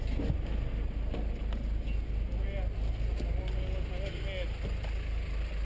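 SWAT vehicle's engine running with a steady low rumble while officers climb out over its steps, with a few short knocks of boots and gear.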